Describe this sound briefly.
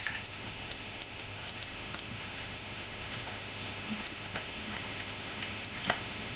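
Pirozhki deep-frying in hot vegetable oil.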